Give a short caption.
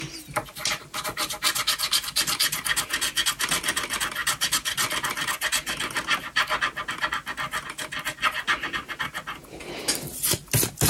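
A coin scraping the coating off a scratch-off lottery ticket on a tabletop, in quick repeated strokes.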